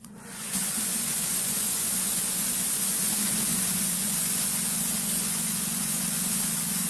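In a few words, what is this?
gasoline engine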